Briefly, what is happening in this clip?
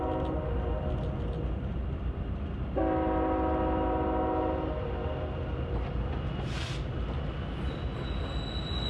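Diesel freight locomotive horn: a short blast.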